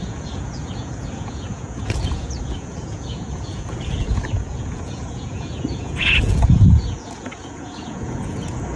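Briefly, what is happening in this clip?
Sparrows chirping now and then: short, scattered high calls over a steady background hiss.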